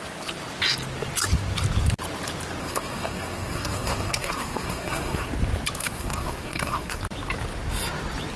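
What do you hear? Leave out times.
Close-up chewing and lip-smacking of people eating with their mouths full: scattered sharp, wet clicks.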